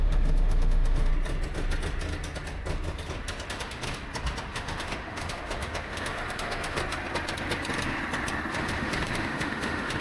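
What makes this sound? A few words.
car engine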